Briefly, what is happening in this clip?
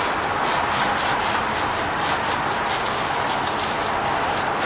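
Temperature gauge sensor, its threads coated in pipe dope, being screwed by hand into its threaded port: a steady rasping rub of threads turning.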